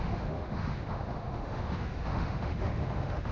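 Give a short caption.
Storm wind buffeting the microphone in heavy, gusting rumbles, over lake waves washing and breaking against the rocks of a stone jetty.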